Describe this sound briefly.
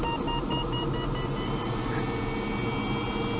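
Glider in flight: steady airflow rush with the variometer beeping rapidly.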